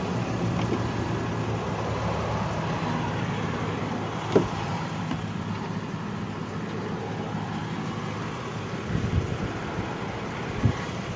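A 2004 Toyota Tacoma pickup idling in neutral with a steady engine hum under outdoor road noise. A sharp click comes right at the start and a single knock about four and a half seconds in.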